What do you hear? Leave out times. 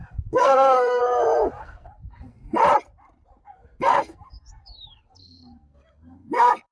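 Dogs barking and howling: a run of short barks.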